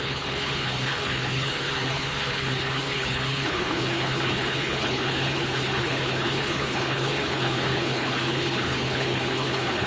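Alfa Romeo 155 DTM's 690RC 2.5-litre naturally aspirated V6 race engine idling steadily, heard from inside the stripped racing cabin, its note shifting slightly about three and a half seconds in.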